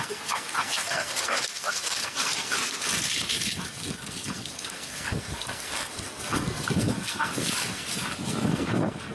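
A bull terrier and a pit bull-type dog playing chase, making short dog noises and scuffling sounds throughout. Two stretches of deeper rumbling come about two-thirds of the way through and near the end.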